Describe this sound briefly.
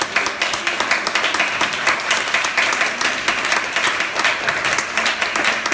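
Audience applauding.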